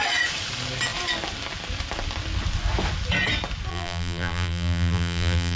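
Food frying and sizzling in a pan while it is stirred, with scattered clicks of the utensil against the pan and one louder knock about three seconds in.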